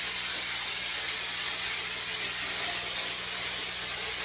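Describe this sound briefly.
Steady hiss of compressed air through a drywall texture hopper gun spraying thinned joint compound for orange peel texture.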